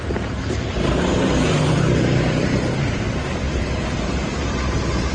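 City street traffic noise: a steady rumble of passing vehicles, with one vehicle's engine louder for a couple of seconds around the middle.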